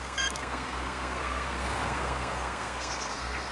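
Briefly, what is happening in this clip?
Outdoor garden ambience with a steady hiss.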